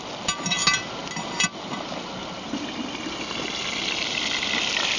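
Cast-iron camp oven lid being hooked with wire hooks and lifted off, with a few metal clinks and scrapes about a second in. Then the roast inside sizzles, getting steadily louder as the lid comes up.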